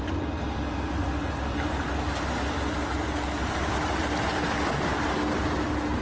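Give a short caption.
Steady low rumble of a passing oil tanker with a faint hum, mixed with water washing.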